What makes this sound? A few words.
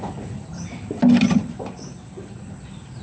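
animal calls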